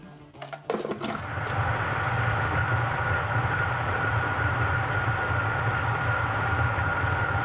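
An electric countertop food processor starts about half a second in after a few clicks, then runs steadily with a low hum and a high whine, chopping a crust mixture of dates, pecans and cookies.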